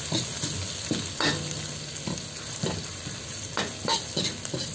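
Sliced onions and garlic sizzling in hot oil in a wok, stirred with a metal spatula that scrapes and clicks against the pan a few times.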